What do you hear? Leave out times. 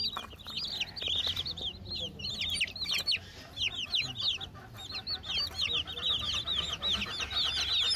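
A flock of young chicks peeping without a break.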